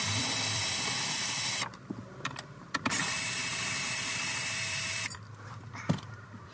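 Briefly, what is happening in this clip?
Cordless drill-driver backing out two long 8 mm bracket bolts: a few clicks.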